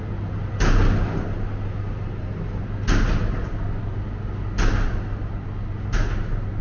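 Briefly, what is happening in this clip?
A series of eight sharp knocks, each with a short ringing tail, coming closer and closer together.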